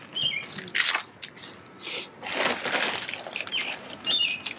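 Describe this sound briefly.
Hands scooping potting soil out of a plastic bag and into plastic nursery pots: a run of short rustling, crinkling scrapes.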